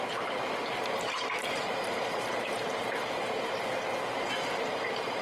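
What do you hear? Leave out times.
A pot of soup heating on the stove with a steady hiss while a plastic spoon stirs it, with small clicks.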